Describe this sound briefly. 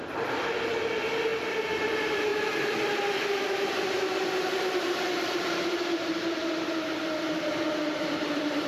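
81-717.5M/714.5M 'Nomernoy' metro train arriving at a station platform.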